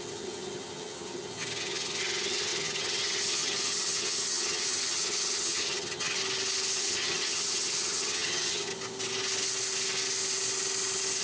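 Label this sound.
drum sander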